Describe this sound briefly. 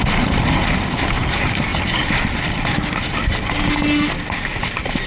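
Mountain bike rolling down a loose gravel and dirt trail, heard from a handlebar-mounted action camera: steady tyre and wind noise on the microphone, with sharp knocks and rattles each time the bike hits a bump.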